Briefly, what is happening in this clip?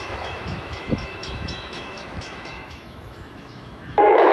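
Amtrak Acela trainset sounds a short horn blast.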